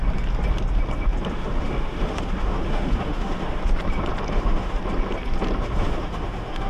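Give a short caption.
Lifted Nissan R50 Pathfinder crawling over a rocky trail: the engine runs with a steady low rumble while tyres grind over rocks and the body and suspension knock and rattle throughout.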